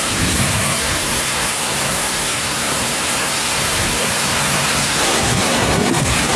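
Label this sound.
rain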